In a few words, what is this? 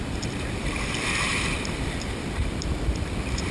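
waves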